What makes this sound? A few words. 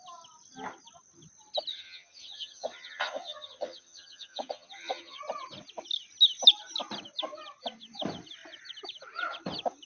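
chicken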